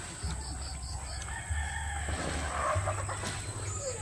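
A rooster crowing: one long call starting about one and a half seconds in.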